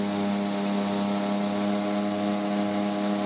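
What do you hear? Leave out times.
Cabin sound of a small twin-turboprop airliner on landing approach: the engines and propellers running steadily with a strong low hum and a slow, even throb.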